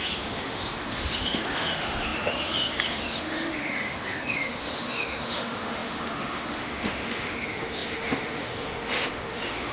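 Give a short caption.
Outdoor background noise with small birds chirping and twittering throughout.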